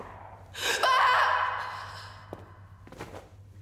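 A person's sharp gasping cry about a second in, trailing off over about a second.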